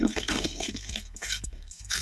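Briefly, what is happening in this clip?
Scissors cutting and tearing open a cardboard shipping box and its packing tape, with crinkling of the foil lining inside: a string of irregular crunches and short rips.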